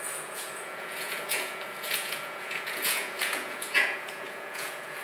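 A toddler's hands handling paper banknotes against an ATM's plastic slots: a run of short rustles and clicks, the loudest about three and a half seconds in, over a steady background hum.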